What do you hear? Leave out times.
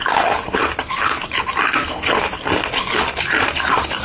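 Close-miked eating sounds: biting and chewing chocolate, a solid bar and chocolate-coated balls, with frequent crisp crunches and clicks over a faint steady low hum.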